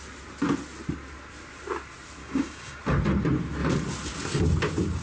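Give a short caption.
Goats moving about in a wooden stall, their hooves and bodies knocking against the wooden boards and gate: a few scattered knocks.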